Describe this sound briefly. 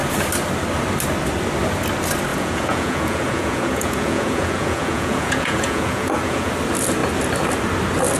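Metal parts and a wrench clinking and knocking on a diesel engine's cast-iron crankcase as a shaft and gear are fitted into it and a bolt is tightened. Scattered sharp clicks over a steady hiss.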